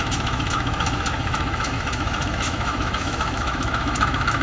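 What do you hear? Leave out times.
A CC 201 diesel-electric locomotive's engine running at low power while the locomotive shunts slowly: a steady rumble that slowly fades.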